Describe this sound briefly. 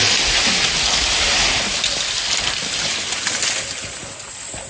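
Leaves and branches of a thorny bush rustling as elephants pull at it while browsing, with a few sharp twig snaps.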